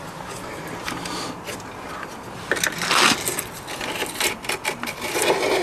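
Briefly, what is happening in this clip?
A Stanley knife blade scraping tough old mastic off the cut edge of a granite sink, in short irregular strokes with scratches and clicks of steel on stone.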